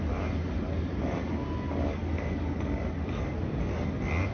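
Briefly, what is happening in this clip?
A pack of Yamaha RX single-cylinder two-stroke motorcycles running together as they ride past, a loud, steady, dense engine din.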